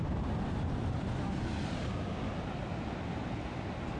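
Ocean surf breaking and washing against the boulders of a rock jetty, a steady rushing wash, with wind buffeting the microphone.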